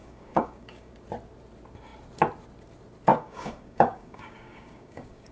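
Wooden spoon stirring ground meat in a frying pan, knocking against the pan about seven times at uneven intervals.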